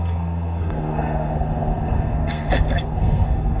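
A motorboat engine drones steadily and low. About a second in there is a click, and the drone turns abruptly into a rougher rumble. A short laugh comes near the end.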